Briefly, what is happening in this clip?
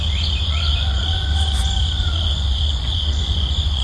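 An evening chorus of insects, a steady high trill, over a low wind rumble on the microphone.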